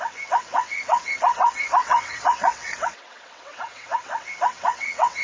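Zebra calling: a rapid train of short, barking yips, about four or five a second. The call breaks off about three seconds in and starts again after a short pause.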